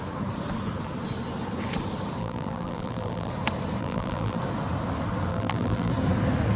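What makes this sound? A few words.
road traffic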